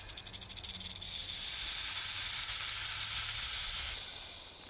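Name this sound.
monkey, snake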